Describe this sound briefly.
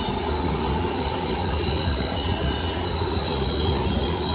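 Steady drone of running factory machinery around a fiber laser cutting machine.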